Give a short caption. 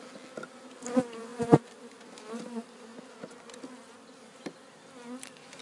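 A package of Italian honeybees buzzing steadily.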